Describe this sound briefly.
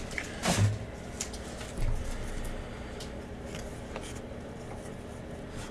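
Trading cards handled by hand: faint slides and light clicks as the cards are flipped through and laid on the table.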